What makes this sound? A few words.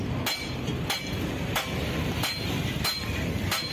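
hammer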